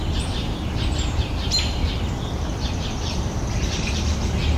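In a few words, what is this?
bird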